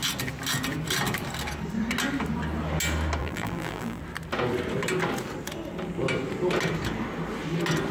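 Hand ratchet with a 7 mm hex bit clicking as a brake caliper bolt is unscrewed: irregular runs of sharp ticks with pauses between them.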